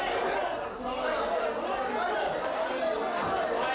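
Indistinct chatter of several people talking at once, with overlapping voices that never break off.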